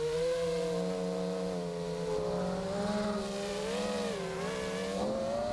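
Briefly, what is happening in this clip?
FPV racing quadcopter's brushless motors whining, the pitch rising and falling constantly with throttle as it chases an RC car.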